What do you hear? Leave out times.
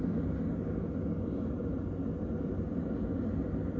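Gas forge burner running with a steady, low rushing roar.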